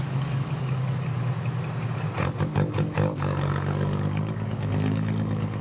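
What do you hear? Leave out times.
Six-wheel dump truck's diesel engine running steadily.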